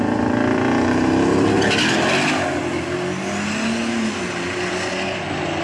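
A Jeep Grand Cherokee SRT8 and a diesel pickup truck launching side by side at a drag strip. Engines are held high on the line, then a sharp burst of noise about two seconds in as they leave, then both engines pull away down the track, a little quieter.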